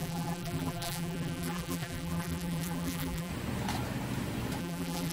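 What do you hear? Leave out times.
Eating sounds: chewing and the crinkle of a paper burger wrapper and fry carton as fries are picked out, heard as scattered short crackles over a steady low hum.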